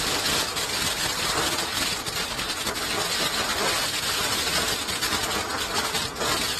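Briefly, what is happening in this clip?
Firework ground fountain burning with a faint, steady hiss and dense crackling.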